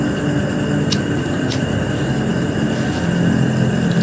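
A few sharp clicks of a cigarette lighter being struck, three times in under two seconds, over a steady faint hum and hiss.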